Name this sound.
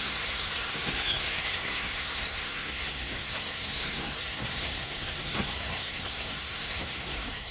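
sizzling meat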